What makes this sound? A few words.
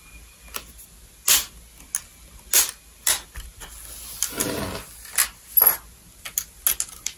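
plastic bezel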